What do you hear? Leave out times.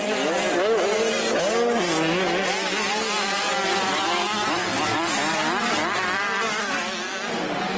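Motocross dirt bike engines revving up and down as the riders race over the track, more than one bike at once, the pitch rising and falling again and again.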